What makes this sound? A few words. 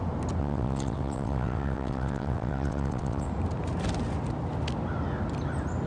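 bird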